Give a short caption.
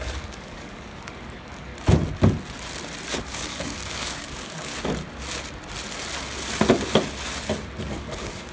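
Clear plastic wrapping rustling and crinkling as a small stick welder is lifted out of its cardboard box and unwrapped, with a few dull knocks as the welder is handled.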